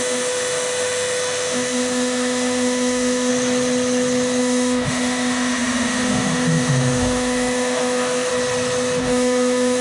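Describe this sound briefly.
CNC router spindle running with a steady whine as its cutter mills a white plastic sheet, with a few faint ticks.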